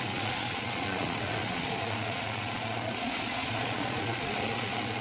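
Machine sheep-shearing handpiece running steadily, its comb and cutter clipping through a sheep's fleece.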